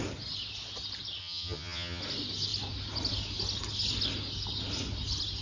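A flock of small birds chirping: many short, high chirps overlapping continuously, faint.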